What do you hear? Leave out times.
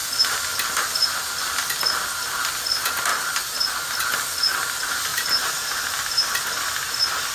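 JR 103 series motor-driven destination roll sign winding its film continuously through the destinations.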